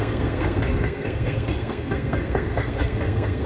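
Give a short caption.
Freight train of double-stack container well cars rolling past.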